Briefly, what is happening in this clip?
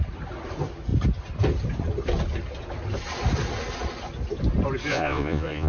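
Wind buffeting the microphone on a small open boat, with irregular knocks and clatter as a herring net and gear are handled at the gunwale.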